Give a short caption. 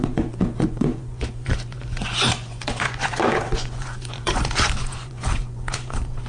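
A tub of firm pink slime being opened and handled by hand: crinkling, tearing and crunching with many sharp clicks and taps as the slime is pulled apart and lifted out of the tub.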